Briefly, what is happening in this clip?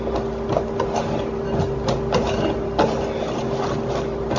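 Wire whisk mixing meringue into soft batter in a glass bowl: irregular light clicks of the wires against the glass. A faint steady hum runs underneath.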